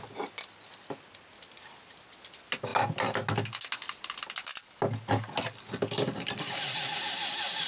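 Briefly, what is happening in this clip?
Cordless drill boring pocket holes in wooden boards through a clamped pocket-hole jig: short bursts.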